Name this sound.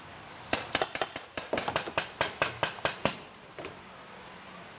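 paintball marker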